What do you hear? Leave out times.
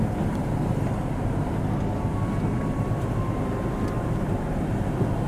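Daihatsu Move kei car's engine and road noise heard from inside the cabin as it climbs slowly up a grass-overgrown track: a steady drone.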